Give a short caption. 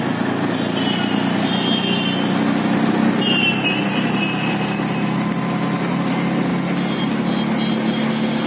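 Vehicle engine running steadily with road noise, heard from inside the cab while driving.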